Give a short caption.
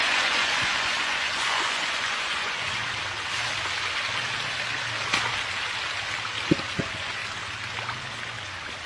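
A dense crowd of small farmed fish thrashing and splashing at the pond surface in a feeding frenzy as feed is scattered onto the water. It makes a steady rain-like hiss that slowly fades.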